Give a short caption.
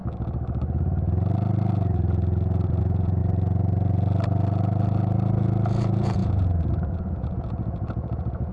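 Motorcycle engine running steadily while riding, its note dipping and picking up again a few times as the throttle eases off and reopens.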